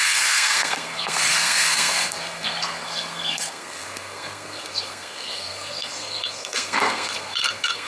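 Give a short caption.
Hand food-preparation sounds at a wooden table: scattered clinks and taps of spoons and glass bowls and light rubbing on the board.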